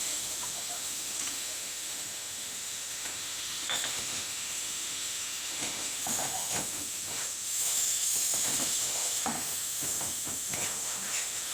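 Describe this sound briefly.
Spice masala sizzling as it fries in oil in a metal karahi, stirred continuously with a perforated metal spoon that scrapes and clicks against the pan.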